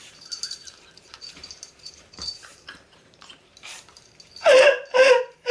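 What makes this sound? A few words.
laughter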